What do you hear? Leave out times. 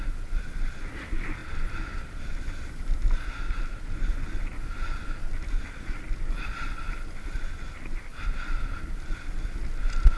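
Wind rumbling on the microphone of a bicycle-mounted GoPro Hero 3 while riding at speed on a paved trail.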